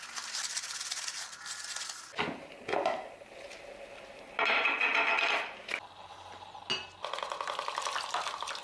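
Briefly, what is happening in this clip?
Workbench handling sounds in short bursts: scrapes, and clinks of metal against glass and hard plastic.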